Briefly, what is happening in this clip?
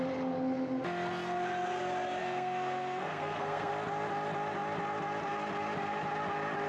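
Cars doing burnouts: engines held at high, steady revs while the rear tyres spin and squeal.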